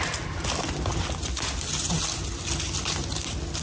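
Small wood fire in a metal fire bowl crackling faintly, with scattered sharp pops; the loudest comes about one and a half seconds in.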